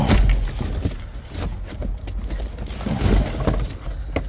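Notebooks, folders and cardboard being shuffled and knocked about in a dumpster, with scattered sharp knocks and two heavier bumps, one just after the start and one a little past three seconds in.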